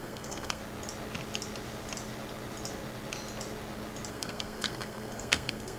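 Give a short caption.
Computer keyboard keys and mouse buttons clicking at irregular intervals as 3D modelling software is operated. A faint steady hum runs underneath.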